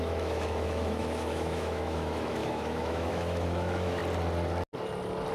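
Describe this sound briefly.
A small boat's motor running steadily underway, a low hum with a steady higher tone above it, over wind and water noise.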